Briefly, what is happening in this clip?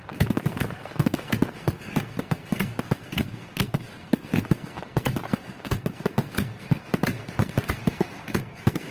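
Fireworks finale barrage heard close up at the firing site: a rapid, overlapping string of aerial shell launches and bursts.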